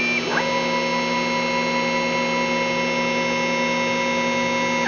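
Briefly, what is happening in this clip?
Stepper motors of a homebuilt three-axis CNC router driving its axes: whining tones that sweep up and down in pitch as the axes speed up and slow down, and longer steady tones on constant-speed moves, over a steady hum.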